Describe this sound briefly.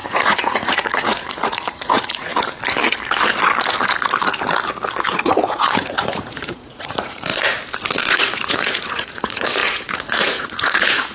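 Golden retriever biting and chewing raw food, with irregular wet crunches and chomps.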